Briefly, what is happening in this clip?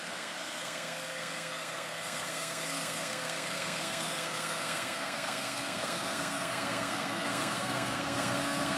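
CLAAS Lexion combine harvester and Challenger MT755C tracked tractor running side by side at work in wheat, the combine unloading grain into a Kinze 1100 grain cart on the go: a steady, loud machinery drone with a steady whine through it that swells and eases slightly.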